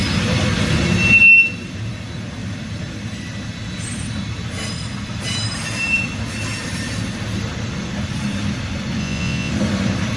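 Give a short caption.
Norfolk Southern gondola cars rolling past, a steady rumble of wheels on rail with clickety-clack over the joints and a couple of brief high wheel squeals.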